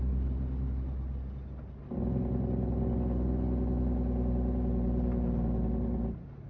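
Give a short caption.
International 9300 truck's diesel engine running with a steady low drone.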